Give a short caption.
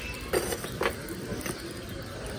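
Charcoal fire burning with open flames in a metal barbecue grill: irregular crackles and pops over a steady hiss.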